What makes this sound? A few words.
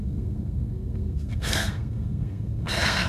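breathing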